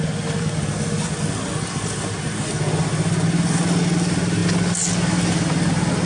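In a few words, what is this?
engine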